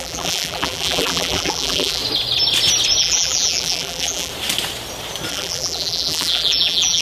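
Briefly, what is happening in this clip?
Forest birds chirping and trilling over a low steady drone that shifts pitch a few times, with scattered light rustles and clicks.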